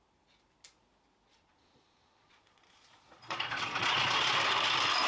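Hydraulic trolley jack letting down the rear of a Land Rover Discovery 2: a couple of faint clicks as the handle is turned, then from about three and a half seconds in a loud mechanical rattling and grinding as the jack lowers and the truck settles onto its own weight.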